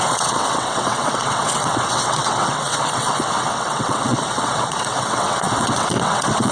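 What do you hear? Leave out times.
Handling of alligator clips on spark plugs.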